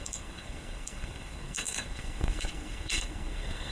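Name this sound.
computer mouse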